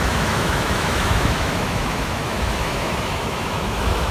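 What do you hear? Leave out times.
Ocean surf breaking over lava rocks and washing up a sand beach, a steady hiss of water. Wind buffets the microphone in uneven low gusts.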